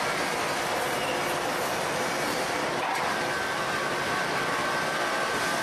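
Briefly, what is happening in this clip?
Steady machinery noise of a fiber cement board production line, with roller conveyors and motors running.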